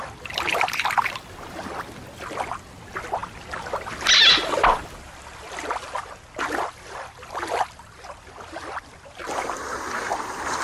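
Shallow water sloshing and splashing, uneven and irregular, with one louder splash about four and a half seconds in and a steadier rush of water near the end.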